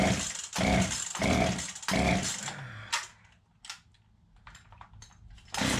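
A two-stroke gas chainsaw being pull-started: four quick pulls on the recoil starter cord, each a rasping stroke as the engine cranks over without catching, a few clicks, then another pull near the end. The saw is choked and does not start.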